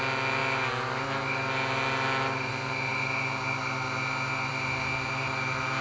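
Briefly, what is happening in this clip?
Homemade quadcopter's four electric motors and propellers buzzing in a hover, a layered whine of several steady pitches.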